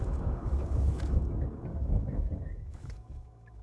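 Low road and tyre rumble inside the cabin of a 2022 Genesis G80 Sport braking hard from about 100 km/h. It dies away over the last second as the car comes to a stop.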